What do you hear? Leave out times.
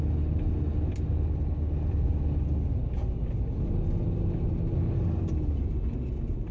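Mercedes-Benz SK 2638 truck's V8 diesel engine heard from inside the cab while driving through a manual gearbox.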